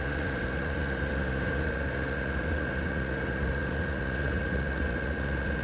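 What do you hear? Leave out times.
John Deere 770 compact tractor's three-cylinder diesel engine running steadily while driving along.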